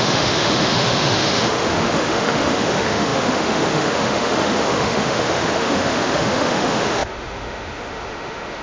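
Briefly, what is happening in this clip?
Steady rush of a small waterfall and creek water.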